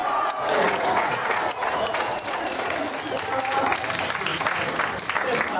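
A small crowd applauding and cheering, with dense clapping that sets in about half a second in under shouts and excited voices.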